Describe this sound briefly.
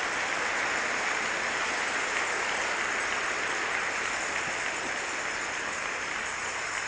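A congregation applauding.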